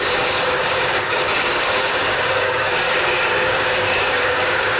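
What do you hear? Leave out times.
JET benchtop wood lathe spinning a small wooden ferro rod handle blank while a hand-held turning tool cuts it. The steady machine noise is loud and even.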